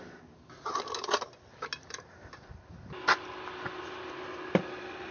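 Scattered light clicks and clinks of camp cookware and a small backpacking stove being handled, with one sharper knock a little past the middle. A faint steady hum comes in about three seconds in.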